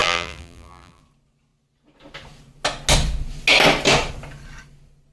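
Cookware knocking and clattering on a gas hob as a pan and plastic ladle are handled: one sharp knock at the start, then a quick cluster of four or five knocks about three to four seconds in.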